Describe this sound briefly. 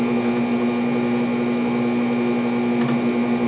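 Electric potter's wheel running at speed with a steady hum, and a few faint ticks.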